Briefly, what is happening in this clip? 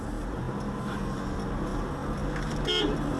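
Steady engine drone and road rumble heard from inside a moving car.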